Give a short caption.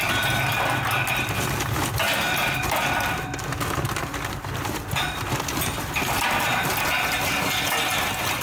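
Lumps of lump charcoal poured from a paper bag onto a grill's metal charcoal grate, clattering and clinking against each other and the grate in several runs.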